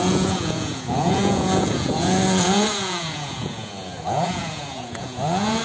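Two-stroke chainsaw running, its engine revving up and dropping back again and again, about once a second.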